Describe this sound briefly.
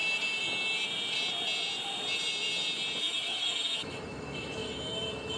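A large convoy of small motorbikes and scooters riding past, engines running, with horns held and sounding over the engine noise.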